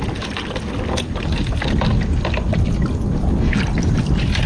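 Double-bladed paddle strokes dipping and splashing in the water beside a kayak, with strong wind rumbling on the microphone.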